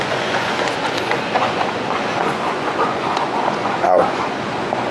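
Airedale terrier's paws and claws ticking and padding on a rubber-matted floor as she trots, a scatter of light irregular clicks.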